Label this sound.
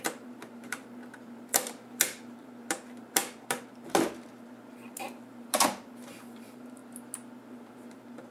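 electric screwdriver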